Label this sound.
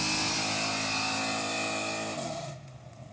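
car engine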